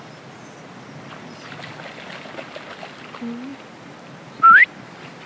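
A single short, loud whistle rising in pitch, about four and a half seconds in, over faint outdoor background.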